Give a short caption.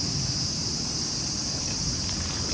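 Steady high-pitched drone of an outdoor insect chorus.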